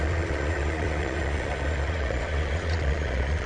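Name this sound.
truck engine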